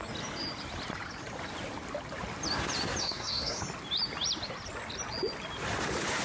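Small stream running steadily, with a small bird chirping several quick high notes in the middle. A brief louder rush of noise comes near the end.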